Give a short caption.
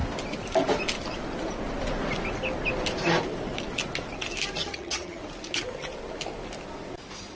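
Young chickens giving short, high peeps in small clusters, faint, along with light tapping of beaks pecking at grain in a plastic feeder dish.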